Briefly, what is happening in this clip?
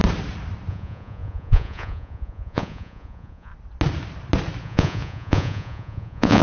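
Daylight fireworks display.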